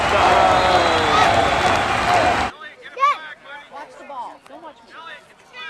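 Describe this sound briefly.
Children and adults calling out on an open field during a flag football play.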